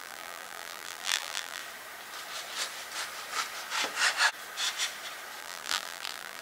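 Kitchen knife sawing through a loaf of sandwich bread on a wooden cutting board: faint rasping strokes through the crust, about two or three a second, starting about half a second in.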